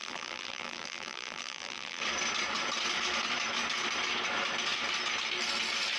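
Glass marbles clattering and clinking steadily against each other and the plate as it is moved, with a louder burst near the end as they pour into the meat grinder's metal hopper.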